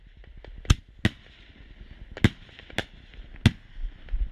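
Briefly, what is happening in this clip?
Fireworks going off: a string of sharp bangs and pops throughout.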